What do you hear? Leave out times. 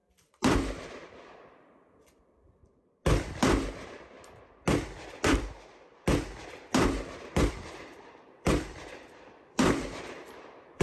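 Gunshots from an IWI US Tavor X95 short-barrelled rifle fired semi-automatically: about twenty single shots in several strings with pauses between.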